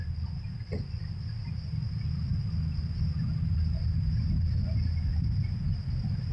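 Insects trilling steadily at a high pitch, with a low rumble underneath.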